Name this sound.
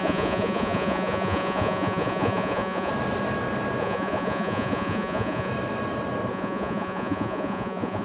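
freight train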